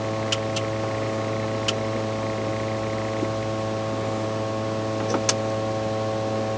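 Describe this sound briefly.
A steady low hum with a handful of faint, short clicks scattered through it.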